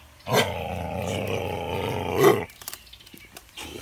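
Belgian Malinois growling: one low growl of about two seconds, starting about half a second in and swelling just before it stops.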